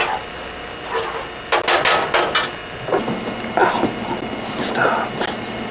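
A few sharp clacks of kitchen utensils about two seconds in, among faint low voices in a small kitchen.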